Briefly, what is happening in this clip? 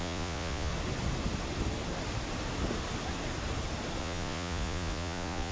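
A large waterfall pouring over a wide rock ledge: a steady, dense rush of falling water.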